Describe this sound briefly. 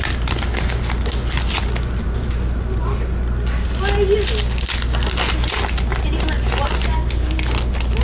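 Foil trading-card pack wrappers being torn open and crinkled by hand while cards are handled, in irregular bursts of crackly rustling. A steady low hum runs underneath.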